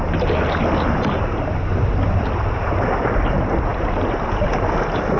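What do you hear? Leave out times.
Choppy sea water splashing and slapping around a 17-foot P&H Scorpio sea kayak as it is paddled and braced in rough water, with wind rumbling on the microphone. Irregular louder splashes.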